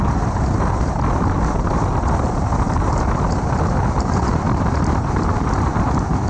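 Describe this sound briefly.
Steady wind rumble on an outside-mounted microphone on a 2006 Mini Cooper S at road speed, with the car's road and engine noise beneath it.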